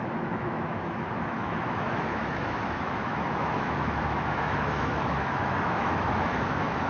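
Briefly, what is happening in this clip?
City road traffic noise.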